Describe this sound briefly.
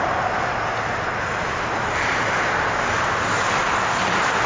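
Ice hockey play heard from behind the net: a steady hiss of skates scraping the ice, with scattered clacks of sticks and puck.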